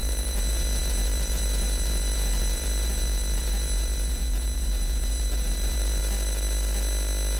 Soundscapes > Urban
Minami Urawa Station Bike Parking | Electromagnetic Listening
Electromagnetic listening! Captured in a bike parking area near Minami Urawa Station in Saitama City, Japan. Lots of wireless security cameras in the area. Captured with a Zoom H6 Essential recorder and a modified XLR cable as an antenna.